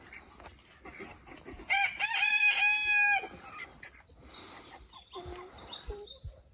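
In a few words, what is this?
rooster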